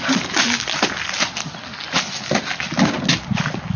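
Footsteps on dry, weedy dirt, about two steps a second.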